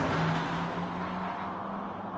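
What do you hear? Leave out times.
Porsche Macan 4S driving at speed with a pitched drive hum that rises.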